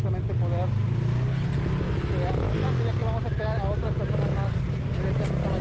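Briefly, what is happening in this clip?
Off-road motorcycle and side-by-side UTV engines running at idle in a group, a steady low hum, with people talking over it.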